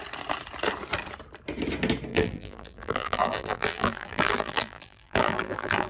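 Plastic packaging tray and cardboard box being handled as an action figure is worked out of its packaging: crinkling plastic with scattered sharp clicks and taps, pausing briefly a little after five seconds.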